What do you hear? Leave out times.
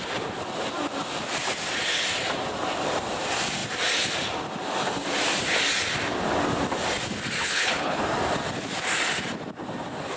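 Narrow-gauge steam train running.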